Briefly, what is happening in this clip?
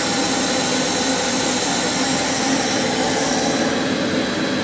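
1995 Simplicity 5000B upright vacuum cleaner running while being pushed over carpet.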